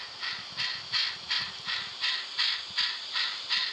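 N-scale model steam locomotive's DCC sound decoder playing steady, even steam exhaust chuffs, about three a second, through the model's small speaker.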